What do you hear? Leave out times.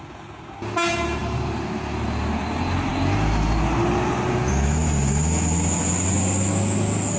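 Heavy chili-hauling truck driving past and pulling away, its engine rising in pitch as it accelerates.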